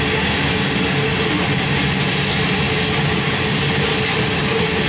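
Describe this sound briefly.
Freight train cars rolling steadily past a grade crossing, a continuous rumble of steel wheels on the rails.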